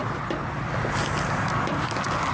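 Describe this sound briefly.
Hand tin snips cutting aluminum J-wrap trim: a handful of sharp, irregular snips and metal clicks over a steady hiss.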